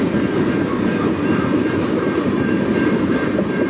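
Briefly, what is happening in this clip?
Freight train of tank cars and covered hopper cars rolling steadily past a level crossing: the continuous rumble of steel wheels on the rails, with clickety-clack over the rail joints. A steady high tone from the crossing's warning bell rings over it.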